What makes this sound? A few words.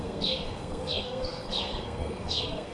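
bird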